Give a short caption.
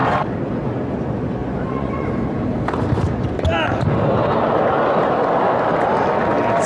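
A tennis ball struck hard on a serve.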